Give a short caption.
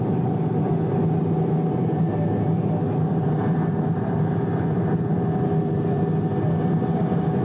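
Steady, unchanging heavy engine drone over a noisy rush, with several held tones and no rise or fall.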